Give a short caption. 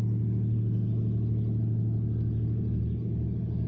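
High-speed passenger ferry's engines running at speed with a steady, loud low drone and hum as it passes.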